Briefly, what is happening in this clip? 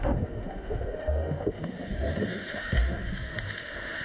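Muffled underwater rumble and gurgle of water moving around a GoPro camera during snorkeling.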